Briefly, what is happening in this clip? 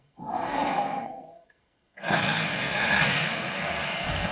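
Heavy, breathy exhalations close to the microphone in three bursts: two short ones.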